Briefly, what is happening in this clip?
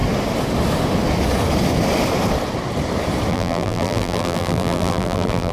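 Sea waves surging and washing over a low rock ledge, a steady surf hiss that swells and falls.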